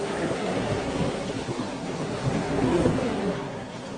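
Wind and water noise aboard a sailboat under sail: wind buffeting the microphone over the wash of waves, swelling and easing, loudest about three seconds in.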